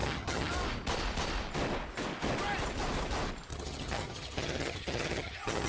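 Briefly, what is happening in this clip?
Heavy gunfire from several guns at once: rapid automatic bursts mixed with single pistol shots in a dense, near-continuous exchange, with a couple of short lulls.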